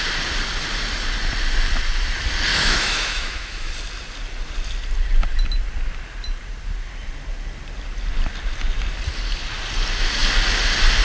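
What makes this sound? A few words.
ocean waves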